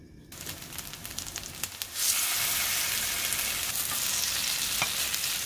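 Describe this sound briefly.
A wooden spoon stirring and scooping Spam-and-tofu batter in a stainless steel bowl, with light clicks.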